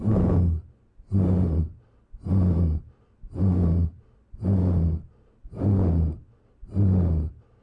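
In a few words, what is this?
breathing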